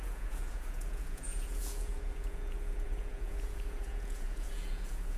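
Ferry under way on the open deck: a steady low rumble from the ship's engines and machinery with a constant hum, and wind buffeting the microphone.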